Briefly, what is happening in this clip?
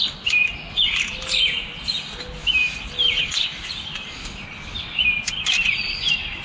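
Small birds chirping and singing in a steady chorus, with a few sharp clicks of hand tools on metal.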